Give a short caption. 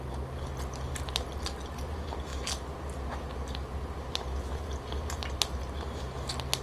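Close-miked chewing and biting of a person eating stir-fried seafood tteokbokki (chewy rice cakes, squid balls, shrimp), with many quick wet mouth clicks and smacks. A low steady hum runs underneath.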